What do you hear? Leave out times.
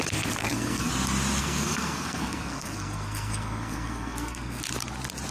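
A car engine running with a steady low hum.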